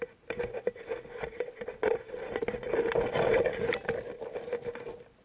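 Handling noise close to the microphone: rustling, scraping and clicks as the camera is moved and turned, with one sharp click about three and a half seconds in. It dies away shortly before the end, leaving a faint steady hum.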